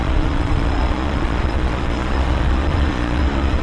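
Steady road traffic noise from a busy multi-lane elevated highway, with a constant low hum under it.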